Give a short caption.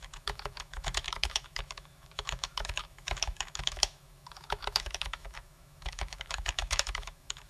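Typing on an HHKB Pro 2 keyboard with stock, unlubricated Topre switches.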